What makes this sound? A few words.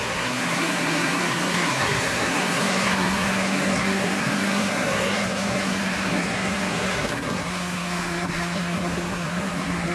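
winch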